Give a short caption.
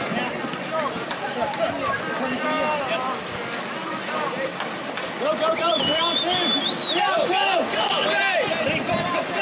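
Canoe polo players calling and shouting across the water.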